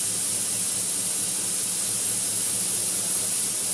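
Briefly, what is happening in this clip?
Snap-ring deburring machine running, an abrasive bar grinding the slotted rim of a spinning metal drum: a steady high hiss over a low motor hum.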